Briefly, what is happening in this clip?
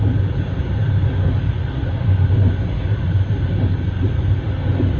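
Passenger train running along the track: a steady loud rumble of the carriage with a few steady whining tones over it, and now and then a sharp click of the wheels over the rails.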